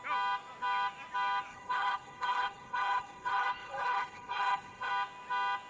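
A car alarm sounding a two-tone vehicle horn in rapid, even honks, about two a second.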